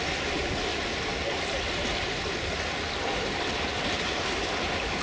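Steady seaside background noise: an even hiss of wind and water, with no distinct event standing out.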